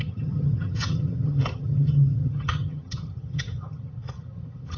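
A person chewing a mouthful of grilled chicken close to the microphone, with sharp mouth clicks scattered throughout and a low muffled hum in the first half.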